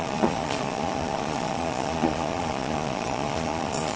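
Steady mechanical hum of an appliance running in the room, with a couple of faint clicks of forks on plates.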